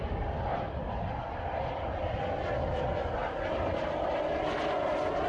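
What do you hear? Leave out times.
Pilatus PC-12 NGX's single Pratt & Whitney Canada PT6 turboprop engine and propeller as the aircraft comes in to land.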